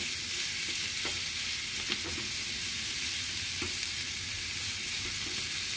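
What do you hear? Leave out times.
Raw ground beef sizzling in hot oil in a nonstick frying pan while a spoon breaks it up, with scattered scrapes and taps of the spoon against the pan.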